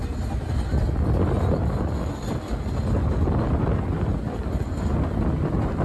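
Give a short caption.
New York City subway train running on the track: a loud, continuous rumble with irregular wheel clatter.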